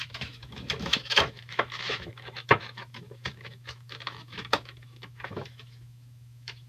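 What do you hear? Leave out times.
Close handling noise: irregular clicks, knocks and rustles of small plastic and cardboard items being picked up and moved, over a steady low hum.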